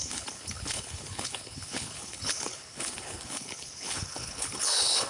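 Footsteps of a person walking on a concrete road at a steady pace, about two steps a second. A brief rush of noise comes near the end.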